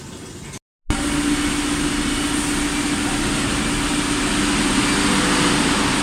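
Loud, steady mechanical running noise with one low, constant hum tone. It starts abruptly at a cut about half a second in, after faint quiet background.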